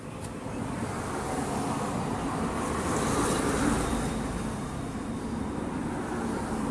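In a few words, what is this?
vehicle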